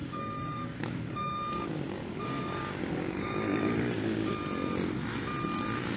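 Skid-steer loader's reversing alarm beeping steadily about once a second, over the running engines of motocross bikes on the dirt track.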